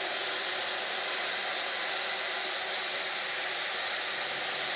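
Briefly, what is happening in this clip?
Airbus A330-243 MRTT's Rolls-Royce Trent 700 turbofans running at taxi power: a steady jet engine rush with a faint high whine, holding level without rising or falling.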